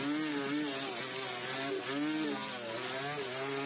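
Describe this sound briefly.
Small petrol engine of a weed-cutting machine running under load, its pitch wavering up and down.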